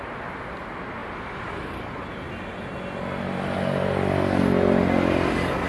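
Steady highway traffic noise, with a motor vehicle's engine growing louder and passing close in the middle, then fading.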